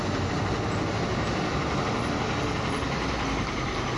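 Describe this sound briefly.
Heavy diesel lorries running past at close range.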